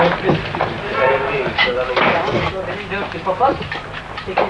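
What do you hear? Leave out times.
Background chatter of men's voices in a coffeehouse, broken by a few sharp clicks and knocks.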